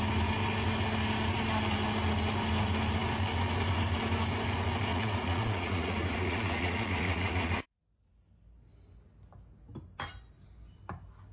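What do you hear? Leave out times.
Scattered kitchen knocks and clicks.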